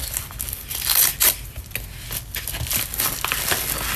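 A yellow shipping envelope being torn open by hand: a run of ripping and crinkling, with the loudest rips a little over a second in.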